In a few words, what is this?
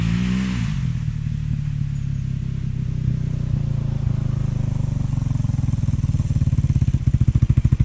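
engine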